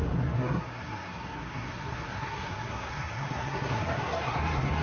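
Polaris RZR side-by-side's engine heard from its seat while driving: it runs under throttle, drops to a quieter coast about a second in, then picks up again near the end.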